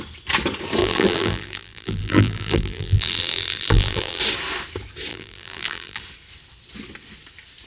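Fabric and bedding rustling with scattered clicks and knocks as things are handled inside a small car, busiest in the first half and quieter after.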